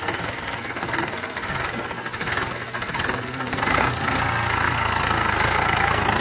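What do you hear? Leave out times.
Mahindra 575 DI tractor's diesel engine idling.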